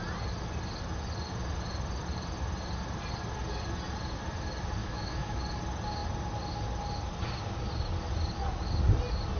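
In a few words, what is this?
insects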